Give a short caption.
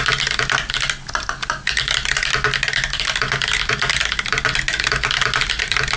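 Fast, continuous typing on a custom mechanical keyboard: an aluminium Aanzee case with a brass plate, lubed Holy GSUS tactile switches and GMK keycaps. The keystrokes come as a dense run of clicks, with a few brief pauses.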